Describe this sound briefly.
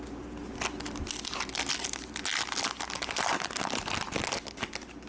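Foil trading-card pack wrapper crinkling and tearing as a pack is opened.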